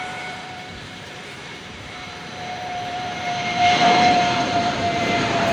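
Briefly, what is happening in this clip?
Fighter jet's engine growing louder as the jet approaches.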